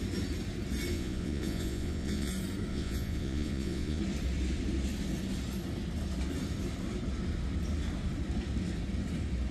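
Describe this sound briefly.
Freight train tank cars and covered hoppers rolling past, steel wheels running on the rails with a steady rumble. Thin, high-pitched wheel squeal comes and goes over it.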